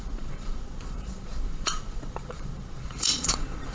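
Lip gloss tube and wand being handled: a faint click about two seconds in, then a short sharp double pop a little after three seconds, the loudest sound.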